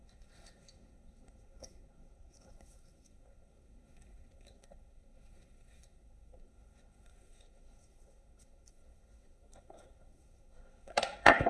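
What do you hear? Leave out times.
Carving knife slicing thin shavings from a basswood block: a run of small dry snicks and scrapes.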